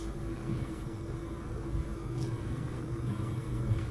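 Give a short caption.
A steady low hum with a few faint clicks and rustles as electrical wire is handled and fed into the terminals of a plastic wall light switch.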